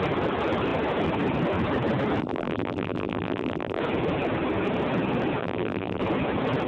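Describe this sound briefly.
Steady engine and wind noise from riding at speed alongside a Zipp Triad 2 scooter tuned to 80 cc, with a faint engine hum underneath.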